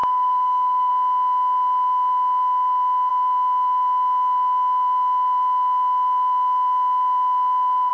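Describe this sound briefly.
Television test-transmission tone sounding with a test card: a single steady, unbroken tone over faint hiss.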